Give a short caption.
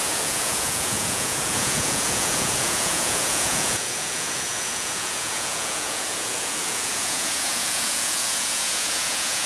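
Steady heavy rush of a tall waterfall crashing onto boulders: an even roar of falling water.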